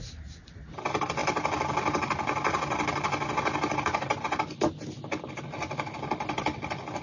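Rapid, steady scratching on paper, starting about half a second in and stopping just before the end, with a sharp click about four and a half seconds in.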